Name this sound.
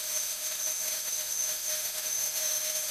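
ducted fan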